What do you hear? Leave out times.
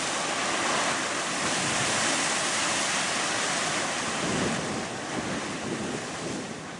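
Fountain Geyser erupting: a steady rush of splashing water and venting steam, with wind buffeting the microphone.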